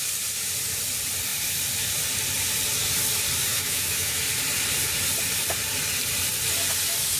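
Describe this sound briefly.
Minced meat sizzling as it browns in a frying pan, stirred with a wooden spatula.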